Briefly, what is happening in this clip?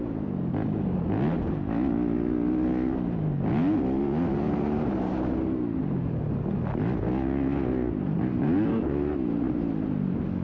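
Yamaha YZ250F motocross bike's 250 cc four-stroke single-cylinder engine being ridden hard, revving up and dropping off again and again as the throttle is opened and closed.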